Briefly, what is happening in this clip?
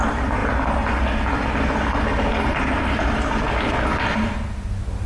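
Water bubbling in the glass base of a Corsair Lava hookah as smoke is drawn through the hose.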